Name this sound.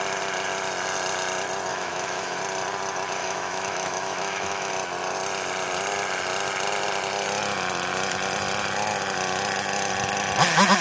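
chainsaw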